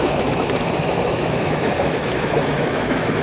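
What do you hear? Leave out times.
Steady rushing of running water.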